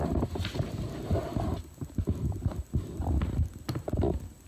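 Handling noise from a phone being moved by hand and set in place: irregular low thumps and rumbles, with a couple of sharp clicks near the end.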